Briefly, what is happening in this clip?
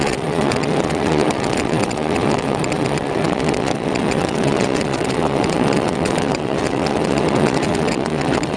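Steady cabin noise of an Airbus A320 in flight on descent, heard from a window seat over the wing: an even rush of engine and airflow noise with a steady mid-pitched hum running through it.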